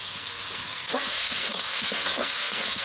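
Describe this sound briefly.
Chopped onion, tomato and ground spices sizzling in hot mustard oil in a metal kadai while a metal spatula stirs and scrapes them.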